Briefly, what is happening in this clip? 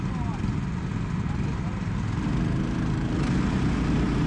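Several single-cylinder Predator clone racing-kart engines running at a steady idle together, with people's voices in the background.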